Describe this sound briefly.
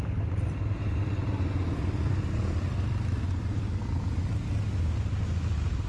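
Quad bike (ATV) engines running, a steady low rumble.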